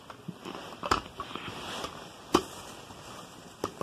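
Hard plastic pieces of a toy train station model clicking and knocking together as the roof piece with the station sign is fitted on: a few sharp clicks, one about a second in, the loudest at about two and a half seconds, and two more near the end, over faint rustling from handling.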